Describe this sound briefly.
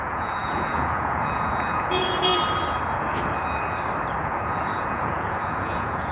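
Steady outdoor city background noise, a distant traffic hum.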